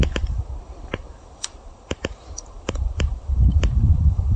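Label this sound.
wind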